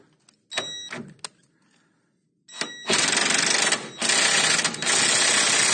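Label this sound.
impact wrench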